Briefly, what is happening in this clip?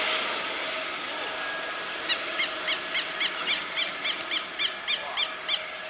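Eurocopter AS365 N2 Dauphin helicopter flying away, its steady high whine and rotor noise fading.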